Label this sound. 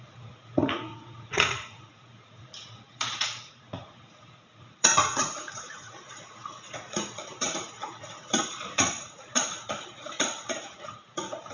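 whisk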